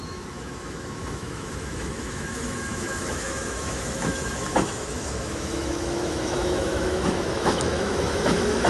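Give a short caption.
JR West 381 series electric limited express pulling out and accelerating past: a rising whine and rhythmic clicking of wheels over rail joints. It grows louder as the cars go by.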